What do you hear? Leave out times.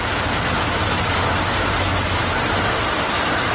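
Steady rain falling on tree leaves and a roof, with water running off the roof edge.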